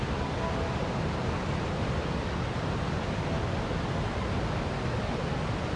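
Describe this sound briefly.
Whitewater rushing over the rock shelf at the head of a waterfall: a loud, steady, unbroken rush of water.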